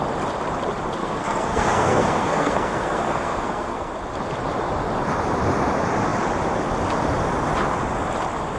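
Small waves breaking and washing on a pebble beach, mixed with wind buffeting the microphone.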